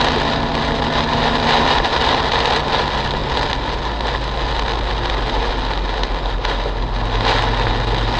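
Car driving on a wet highway in heavy rain, heard from inside the cabin: a steady low engine hum under constant hiss of tyres on the wet road and rain on the car.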